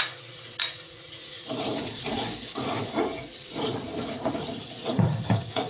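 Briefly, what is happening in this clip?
Marinated prawns sizzling in hot oil in a steel wok, with a metal spatula stirring them and scraping and knocking against the pan several times.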